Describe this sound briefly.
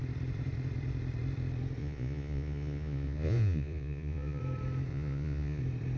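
BMW S1000R's inline-four engine idling steadily while stopped.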